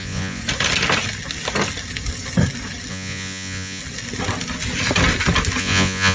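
Omelette sizzling in a nonstick frying pan: a steady hiss with scattered clicks and a low knock. Near the end a spatula clicks against the pan as it goes in under the eggs.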